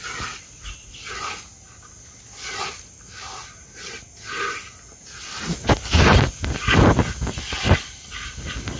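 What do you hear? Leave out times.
A hand rubbing and crumbling damp finger millet flour in a metal bowl.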